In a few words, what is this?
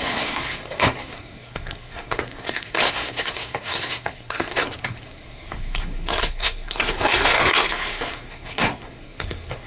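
shrink wrap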